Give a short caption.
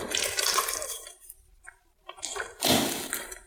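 Hands squishing and kneading glossy slime mixed with foam and foam beads.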